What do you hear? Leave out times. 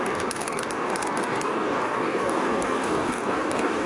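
Charcoal forge fire burning hard, a steady rushing hiss, as a cleaver blade is heated in the coals for hardening.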